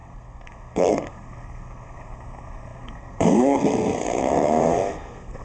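Remote-controlled Fart Machine No. 1 novelty speaker playing recorded fart sounds: a short one about half a second in, then a longer, drawn-out one starting about three seconds in and lasting nearly two seconds.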